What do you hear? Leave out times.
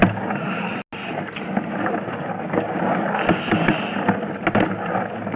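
A drain inspection camera's push rod being pulled back out of a sewer main and wound in: a steady noise broken by many sharp clicks.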